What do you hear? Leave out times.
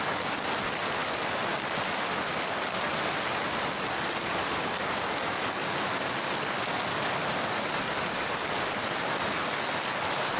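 Steady rain falling, an even hiss of drops with no let-up and no thunder.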